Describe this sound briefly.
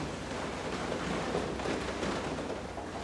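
A congregation speaking a prayer response together, the many voices blurring into a dense murmur in the reverberant church, over a low steady electrical hum.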